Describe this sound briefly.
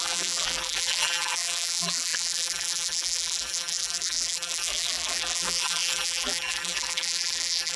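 Spice-rubbed pork shoulder searing in a hot Dutch oven, the fat sizzling and spitting in a steady hiss. A few short scrapes and knocks of a metal spatula and tongs sound against the pot as the meat is turned to brown another side.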